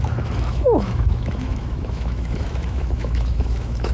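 Footsteps on a concrete sidewalk, with one short loud sound falling in pitch about a second in.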